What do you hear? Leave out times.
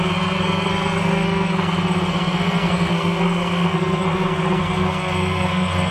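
Electric motors and propellers of a camera-carrying RC drone, picked up by the onboard microphone: a steady, loud hum with a fainter higher whine that shifts slightly in pitch as it flies.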